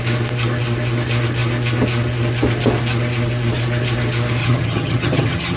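A few light metal clicks and taps from idle air control valve parts being fitted back onto a Honda CR-V throttle body by hand, the sharpest about three seconds in, over a steady low hum.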